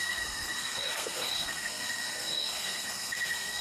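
Night insects chirring: a thin, steady high buzz that swells gently about once a second. A couple of faint rustles of leaves are heard underneath.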